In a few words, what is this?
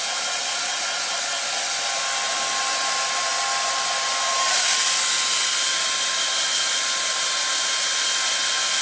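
hair dryer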